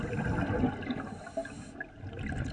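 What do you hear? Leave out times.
Scuba regulator exhaust bubbles heard underwater.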